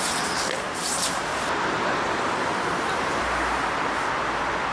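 Steady distant city traffic hum. In the first two seconds a sneaker is pulled on: short rustles and one sharp click just under a second in.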